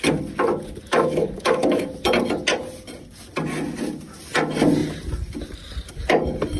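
Hand tools working on a tractor's metal parts: irregular metallic clanks and ratcheting clicks, a few a second, each ringing briefly.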